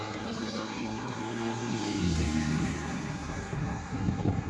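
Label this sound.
siren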